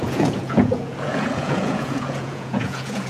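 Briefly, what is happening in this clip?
Boat engine running with a steady low hum.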